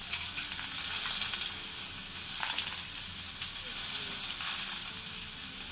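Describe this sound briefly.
Food sizzling steadily on a hot steel teppanyaki grill: fried garlic and a thick A5 Kobe beef steak searing. Scattered short clicks and scrapes of the chef's steel knife and spatula on the grill plate come through the sizzle.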